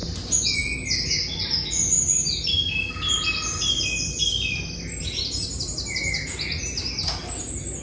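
Small birds chirping and twittering without pause, many short high calls overlapping one another.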